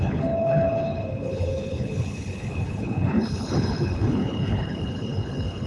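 Subway train running with a steady low rumble and a thin, high metallic wheel squeal held throughout; the squeal steps up a little in pitch about four seconds in.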